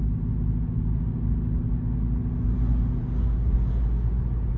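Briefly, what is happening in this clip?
A car driving, with a steady low rumble of engine and road noise.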